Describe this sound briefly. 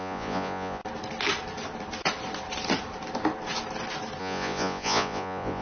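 Plastic packaging and small boxes being handled on a desk: crinkling and tearing of a plastic mailer bag, with sharp taps and clicks at irregular intervals. A faint steady hum runs underneath.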